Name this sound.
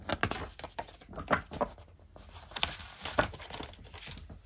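packaging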